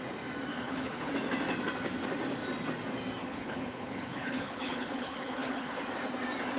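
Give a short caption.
Intermodal freight cars carrying highway trailers and double-stacked containers rolling past, steel wheels on rail giving a steady rumble and clatter. Thin high tones slide down in pitch over and over.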